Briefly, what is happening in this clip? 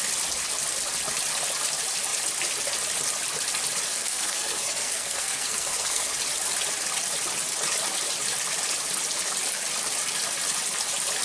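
Water pouring from a hose into a full plastic basin and overflowing its rim onto a board: steady splashing and running water.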